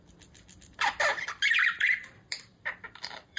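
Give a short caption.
Budgerigars chattering: short, scratchy chirps and squawks in quick runs, broken by brief pauses.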